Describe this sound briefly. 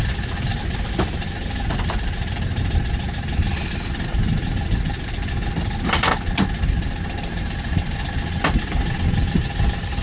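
A sailboat's engine running steadily while motoring, under gusty wind rumble on the microphone.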